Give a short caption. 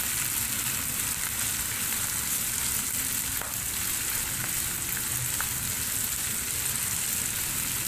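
Julienned carrots, onion and spice paste sizzling in hot oil in a frying pan as they are stirred with a wooden spatula. There is a steady hiss, with a few light taps of the spatula on the pan.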